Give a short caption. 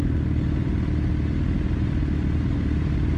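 Suzuki GSX-R1000 K8 inline-four with a decatted aftermarket twin exhaust idling at a standstill, with other sportbikes nearby briefly revving a couple of times.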